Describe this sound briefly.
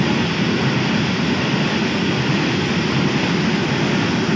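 Freight train of covered hopper wagons rolling past close by.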